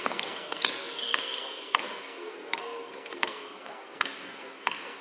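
Basketball dribbled on a hardwood gym floor, a sharp bounce roughly every 0.6 to 0.8 seconds, with short high squeaks of sneakers on the court between the bounces.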